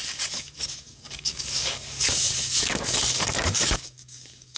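Paper and cardboard packaging being handled: a sheet of paper and box flaps rustling and scraping in irregular bursts, ending in a sharp tap just before the sound drops away near the end.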